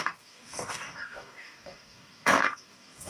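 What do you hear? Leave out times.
Crickets trilling steadily in the background. Three short, sharp noises cut across it.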